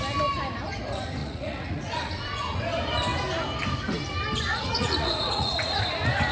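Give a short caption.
Sounds of a basketball game in a gym: a basketball bouncing on the hardwood court, with sneaker squeaks and players and spectators calling out throughout.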